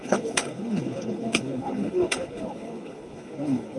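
Hikers passing on a rocky path: sharp, faint clicks of trekking-pole tips and steps, four distinct ones within the first two and a half seconds, under faint low voices.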